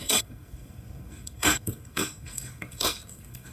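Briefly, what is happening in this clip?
A metal spoon clinking against a glass mixing bowl while stirring a thick, oily spice marinade.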